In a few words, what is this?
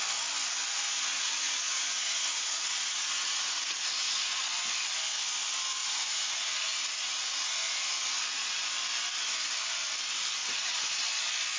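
sheep shears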